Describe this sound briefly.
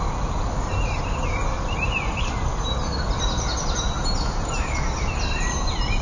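Small songbirds singing, with high chirps and rapid trills coming and going, over a low steady rumble of outdoor background noise.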